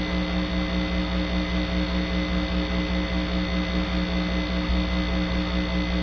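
Steady electrical hum over a hiss, at an even, unchanging level, with no voices.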